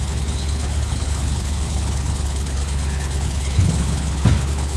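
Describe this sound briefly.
Heavy machinery engine running steadily with a low hum.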